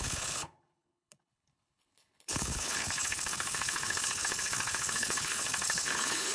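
Half-inch Chicago Pneumatic air impact wrench hammering on a truck air-bag mounting nut: a short burst, then after a pause of about two seconds a longer run of about four seconds of rapid hammering as it loosens the nut.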